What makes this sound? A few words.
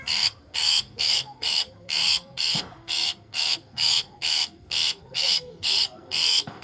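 shrike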